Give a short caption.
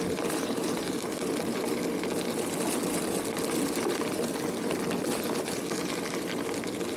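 Bicycle tyres rolling over packed fine gravel.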